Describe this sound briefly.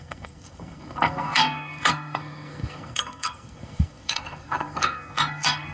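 Scattered metal clicks and clinks, a few ringing briefly, as a cotter pin is worked out of the lift-arm pin on a John Deere 4075R's three-point hitch. The pin is stubborn and gets mangled as it comes out.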